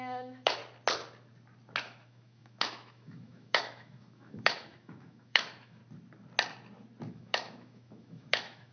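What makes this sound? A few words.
clapping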